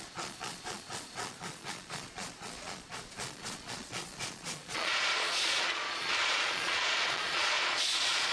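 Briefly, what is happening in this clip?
Z27 class 2-6-0 steam locomotive No. 2705 working a train.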